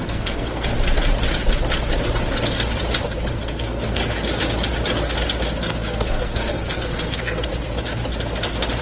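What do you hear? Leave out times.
Steady rain hitting a bedroom window, heard from inside the room as a dense, fine ticking of drops on the glass near the storm's heaviest rain, with a steady low hum underneath.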